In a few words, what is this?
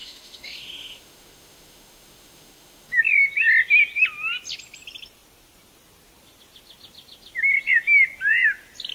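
songbird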